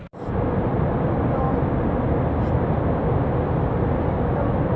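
Airliner cabin noise: the steady, loud rush of the engines and airflow inside the passenger cabin. It cuts in after a brief gap at the very start, with a faint steady hum running through it.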